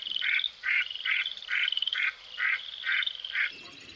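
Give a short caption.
Redhead duck (Aythya americana) calling.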